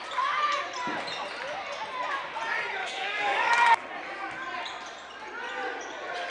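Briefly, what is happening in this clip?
Basketball game sound in a large gym: a ball bouncing on the hardwood court amid players' and spectators' voices echoing in the hall.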